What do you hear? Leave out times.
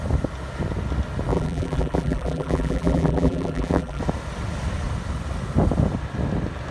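Wind buffeting the microphone in uneven gusts while riding, over the running noise of the vehicle.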